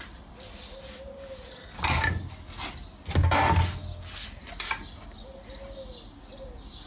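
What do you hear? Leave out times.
Knocks and clunks of tools being handled and set down on a wooden workbench.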